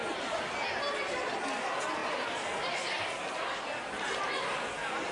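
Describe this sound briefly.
Crowd chatter: many people talking at once in a large hall, a steady babble of overlapping voices.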